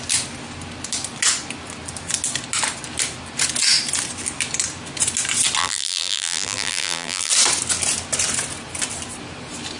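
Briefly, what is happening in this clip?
Plastic wrapping of an ink cartridge being pulled off and crinkled.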